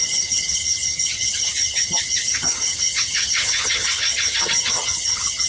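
Crickets chirping steadily in a fast, even pulse. Over them come wet, clicky eating sounds of curry and rice being eaten by hand, thickest and loudest in a burst between about three and five seconds in.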